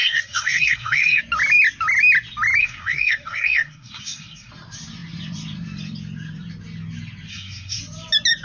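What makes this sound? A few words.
cockatiel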